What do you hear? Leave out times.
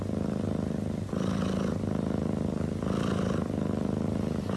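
Sleeping long-haired cat making a loud, steady rumble.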